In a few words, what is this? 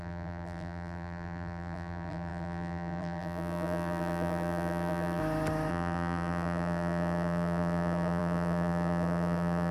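combine harvester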